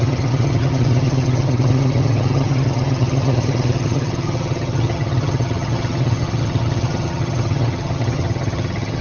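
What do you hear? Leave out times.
Quad bike engine running steadily at a slow, even pace, a constant low hum with no revving.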